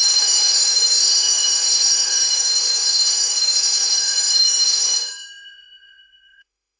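An electric bell ringing continuously for about five and a half seconds, then stopping, its tones ringing on briefly as they fade.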